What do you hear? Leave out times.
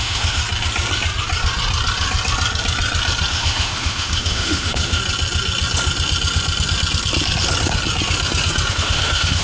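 A small engine running steadily at idle, with an even, rapid low thudding.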